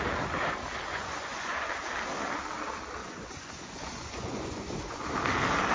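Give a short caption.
Wind rushing over the microphone and skis sliding over snow on a downhill ski run.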